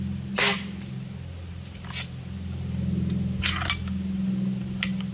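Custom Daisy BB rifle firing once, a sharp crack about half a second in, followed by a few faint clicks. Nearly four seconds in, a quick double clack as the rifle is cocked for the next shot.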